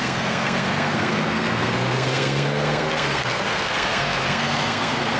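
A boat engine idling steadily, a little louder about two to three seconds in, over a constant hiss of surf.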